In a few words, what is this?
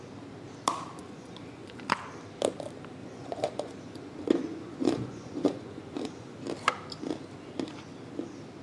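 clay chewing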